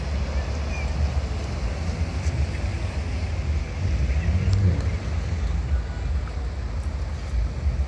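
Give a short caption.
Traffic on a rain-wet street.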